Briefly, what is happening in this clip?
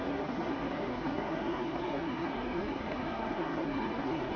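Steady hum of the cooling fans in the bench test equipment: an even whirring noise with a low held tone and a fainter higher one, unchanging throughout.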